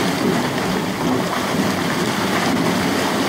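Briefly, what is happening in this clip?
Steady churning, rumbling water of Dragon's Mouth Spring, a hot spring where steam and gas surge through the water against the walls of its cave, with wind on the microphone.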